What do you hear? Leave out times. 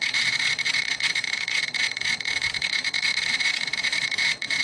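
GQ Geiger counter beeping on every count so fast that the beeps merge into a dense, steady chatter.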